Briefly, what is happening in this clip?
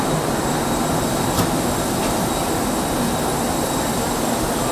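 Steady drone of airport jet-bridge and parked-aircraft machinery: a low hum with a faint high whine, and a couple of faint knocks.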